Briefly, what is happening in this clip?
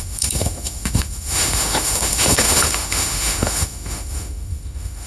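Gloved hands working at a backpack's straps and buckles to free a strapped-on hatchet: soft fabric and webbing rustling with a few sharp clicks.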